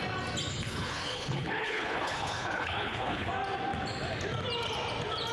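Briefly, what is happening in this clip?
Live basketball game sound echoing in a gymnasium: a ball dribbled on the hardwood floor, sneakers squeaking, and indistinct voices of players and onlookers calling out.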